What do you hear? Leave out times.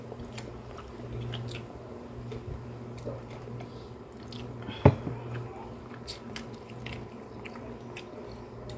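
People eating fish stew by hand and spoon.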